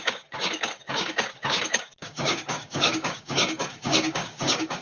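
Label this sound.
stationary engine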